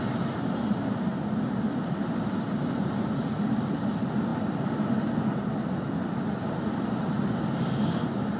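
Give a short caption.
Steady running noise inside an E5 series Shinkansen car travelling at speed: a deep rumble and rush from the wheels, running gear and air.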